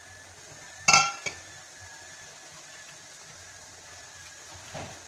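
Food being packed into purple plastic lunch-box containers on a granite countertop: one sharp, briefly ringing clack about half a second in, a quick lighter tap just after, and a softer knock near the end, over a faint steady hiss.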